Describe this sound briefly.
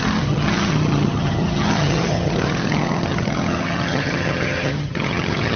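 Enduro dirt bike engine revving hard as the bike accelerates along a dirt trail, its pitch repeatedly climbing and dropping back through gear changes.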